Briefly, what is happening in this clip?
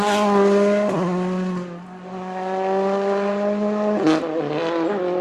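Turbocharged four-cylinder World Rally cars at full speed on tarmac, one after another: engines revving up and dropping sharply through gear changes as each car brakes into and accelerates out of corners. Tyres squeal at times.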